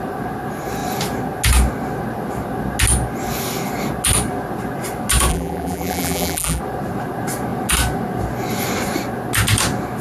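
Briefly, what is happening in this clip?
Mechanical keyboard with clicky blue switches, single keys pressed one at a time.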